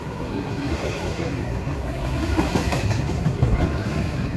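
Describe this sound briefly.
Freight train cars rolling past close by: a steady rumble of steel wheels on rail, with repeated clickety-clack as the wheels cross rail joints.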